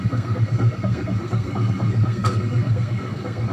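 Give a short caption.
A whiteboard being wiped clean with an eraser: repeated rubbing strokes over a steady low hum, with a couple of light clicks.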